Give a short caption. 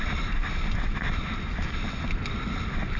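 Mountain bike ridden along a dirt forest singletrack: a steady low rumble of wind on the action-camera microphone, with tyre noise and scattered short rattles and knocks from the bike over bumps.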